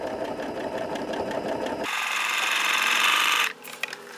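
Janome Continental M7 computerized sewing machine stitching ruler work, its needle running in a quick even rhythm. About two seconds in the sound changes abruptly to a steadier, higher whir, which drops away briefly near the end.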